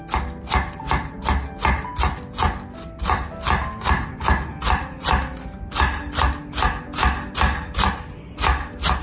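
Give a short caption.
Chef's knife slicing cabbage into thin shreds on a wooden cutting board.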